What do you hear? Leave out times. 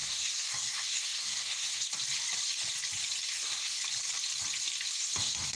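Two whole tilapia frying in hot oil in a pan, a steady sizzle, while a ladle stirs a pot of corn soup beside it.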